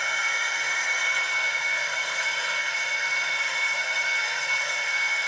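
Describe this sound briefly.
DM 50+ laser engraving machine running while it engraves a steel firearm receiver.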